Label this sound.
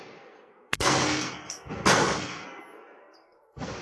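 pistol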